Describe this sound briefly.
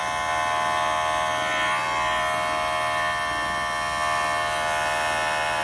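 Small electric pet hair trimmer running steadily with a high buzz while it trims the fur on a kitten's paw.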